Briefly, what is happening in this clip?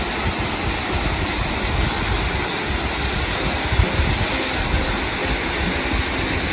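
Steady rushing of a small waterfall cascading into a pool.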